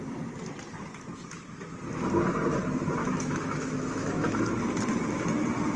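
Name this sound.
backhoe loader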